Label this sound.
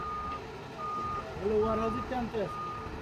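forklift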